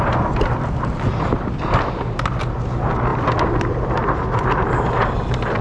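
Sheet of window tint film rustling and crinkling as it is handled and laid over a curved window, in uneven swells with many small crackles, over a steady low hum.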